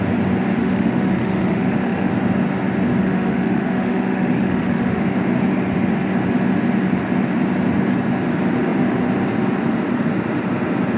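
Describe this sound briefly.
Rear-loading garbage compactor truck running steadily with its hydraulics engaged, giving a constant low hum.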